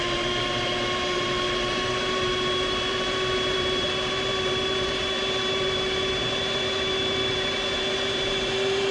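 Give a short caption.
Small electric stand mixer running, its beaters churning pancake batter in a steel bowl.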